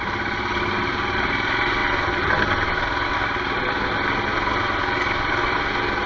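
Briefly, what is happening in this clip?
Royal Enfield Himalayan's single-cylinder engine running steadily as the motorcycle is ridden along a muddy gravel lane.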